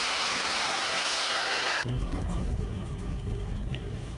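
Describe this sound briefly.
A tanker semi truck passes on a snow-covered road with a loud hiss of tyres throwing snow.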